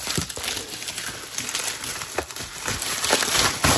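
Packaging crinkling and rustling as a parcel is unwrapped by hand, with a few short sharp taps and knocks.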